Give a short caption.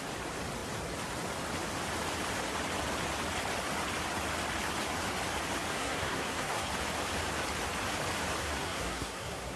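Shallow stream rushing over rocks in small waterfalls, with the microphone right at the water, giving a loud, steady rush of white water.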